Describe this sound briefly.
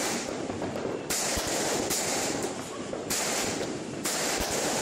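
Fireworks going off close by in a continuous, dense crackle of pops and bangs, loud throughout.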